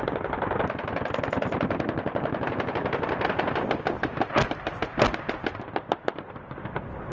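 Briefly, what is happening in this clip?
Repeated bursts of rapid automatic gunfire over the steady noise of an AH-1Z Viper attack helicopter.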